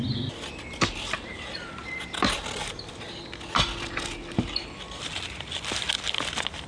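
A knife blade striking and splitting dry kindling on a wooden chopping stump: a few sharp wooden knocks about a second and a half apart, the loudest around three and a half seconds in. Near the end comes a light crinkly rustling of dry wood shavings and feather sticks being laid in a fire pit.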